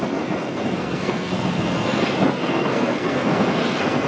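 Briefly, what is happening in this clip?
Heavy semi truck diesel engine idling with a steady low throb.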